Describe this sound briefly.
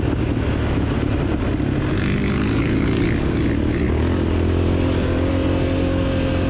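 Yamaha Raptor 700R's single-cylinder four-stroke engine running under way, rising and falling in pitch as the throttle is worked.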